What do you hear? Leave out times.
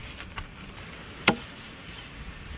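Machete chopping raw meat on a wooden log.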